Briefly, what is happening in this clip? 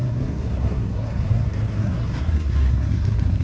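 An engine idling steadily: a low, even hum that barely changes.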